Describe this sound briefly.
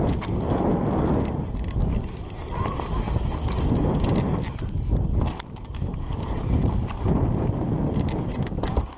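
Mountain bike riding fast down a dirt trail: knobby tyres rolling over packed dirt and the bike rattling over the bumps, heard as a loud rumbling noise that swells and eases, dropping off briefly a few times.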